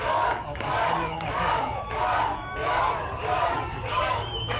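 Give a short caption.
Packed indoor crowd cheering, shouting and screaming.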